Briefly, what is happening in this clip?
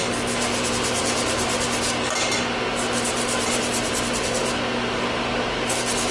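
Fingernails being filed with a nail file in runs of quick back-and-forth strokes, with a few light clicks between runs.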